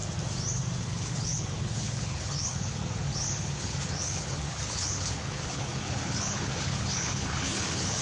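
A short, high, rising chirp repeated evenly a little under once a second, over a steady low rumble.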